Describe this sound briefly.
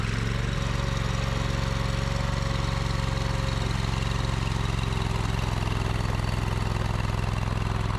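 Ditch Witch trencher's engine running steadily.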